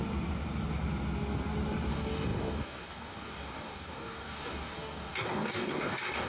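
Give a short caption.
Heavy construction machinery at work: a diesel engine runs under varying load with a steady whine over it.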